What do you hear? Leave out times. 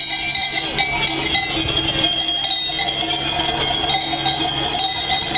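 Many cowbells ringing together without a break, shaken by a large crowd of spectators, a dense steady clanging.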